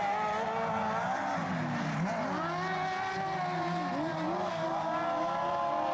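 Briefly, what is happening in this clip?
Several speedway sidecar outfits racing, their engines revving up and falling away in pitch as they accelerate and back off through the corners.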